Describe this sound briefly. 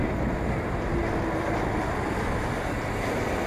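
Steady rush of wind on a bike-mounted action camera's microphone while cycling, with street traffic underneath.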